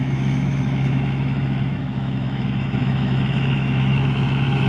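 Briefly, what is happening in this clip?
Kubota L5018SP tractor's diesel engine running steadily under load while it drives a rear rotary tiller through heavy grass in first gear.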